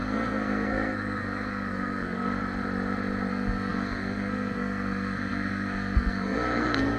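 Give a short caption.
Dirt bike engine revving up and down as it rides a rough trail, heard close from the rider's position.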